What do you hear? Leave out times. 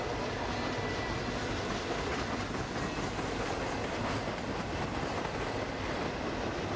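Freight train of empty container well cars rolling past at speed: a steady rumble and clatter of steel wheels running over the rail joints.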